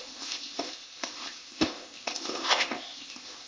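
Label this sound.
pot stirring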